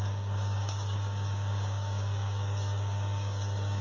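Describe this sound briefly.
Loud steady low electrical hum.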